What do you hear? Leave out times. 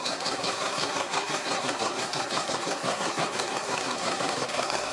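Brother embroidery machine stitching out a design, its needle running at a fast, steady rhythm while the carriage moves the hoop back and forth.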